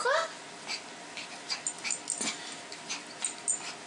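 Pembroke Welsh Corgi puppy yipping twice at its reflection right at the start, two short rising yaps. Light scattered clicks and taps follow as it moves about.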